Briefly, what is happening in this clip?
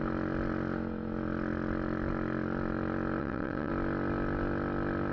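Honda Dream 100cc motorcycle's single-cylinder four-stroke engine running at a steady pace while riding.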